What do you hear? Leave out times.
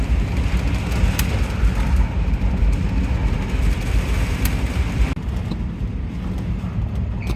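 Steady low rumble of a ferry under way, heard on board.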